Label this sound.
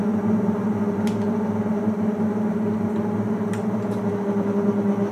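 model motor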